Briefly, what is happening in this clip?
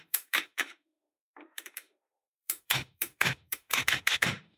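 Small neodymium magnetic balls clicking as strips of them are set down and snap together, in quick clusters of sharp clicks with short pauses between.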